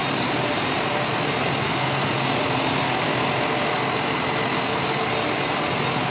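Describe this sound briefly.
Polyethylene (EPE) foam sheet extrusion line running.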